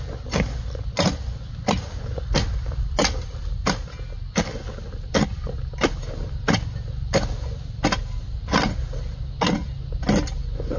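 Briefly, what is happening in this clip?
A long-handled hand hoe chopping into soil.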